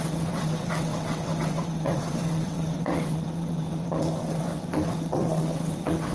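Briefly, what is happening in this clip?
A slotted spatula stirring and scraping minced garlic in a bubbling butter-honey sauce in a non-stick wok, with a soft sizzle and a few sharp knocks of the spatula against the pan. A steady low hum runs underneath.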